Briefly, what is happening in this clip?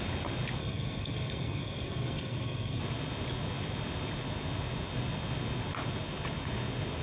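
Steady low room hum with occasional light clicks of a metal spoon against a plastic food container as rice is scooped.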